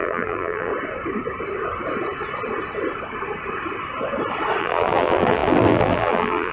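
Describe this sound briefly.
Mediterranean surf breaking and washing up the beach.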